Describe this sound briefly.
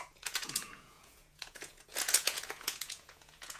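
Foil blind-bag packet crinkling and rustling as it is handled and worked open by hand, in three short spells.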